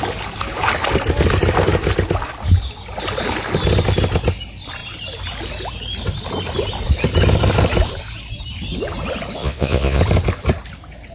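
Water splashing and bubbling in four or five bursts a few seconds apart, from a diver finning and breathing out through a hose-fed regulator just under the surface.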